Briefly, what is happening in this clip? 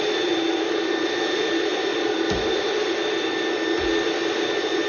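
Canister vacuum cleaner running steadily with a hum and a high whine as its hose wand is worked over carpet.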